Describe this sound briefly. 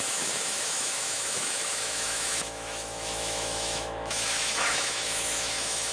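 Hypertherm Powermax45 plasma cutter cutting circular holes in steel plate.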